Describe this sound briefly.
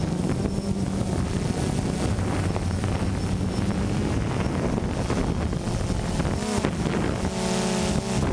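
Quadcopter drone's electric motors and propellers buzzing, heard from the camera on the drone itself, the pitch wavering and shifting as it manoeuvres.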